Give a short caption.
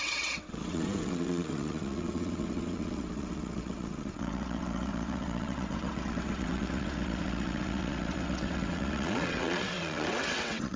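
A 40 hp Mariner outboard motor running on a garden-hose flusher out of the water, cut together from several takes.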